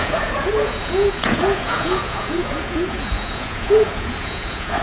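Night-time chorus of crickets and other insects, a steady high-pitched buzz, with short low chirping calls repeating throughout. A single sharp click sounds about a second in.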